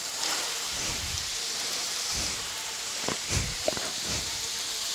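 Masala and peas sizzling softly in an aluminium kadhai as cut carrots are tipped in from a plate, with a few soft knocks and a brief clink about three and a half seconds in.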